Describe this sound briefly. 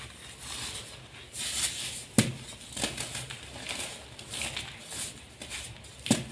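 Gym chalk blocks being crushed and crumbled by hand: a continuous gritty crumbling as the chalk breaks down into powder, with a number of sharper crunches scattered through.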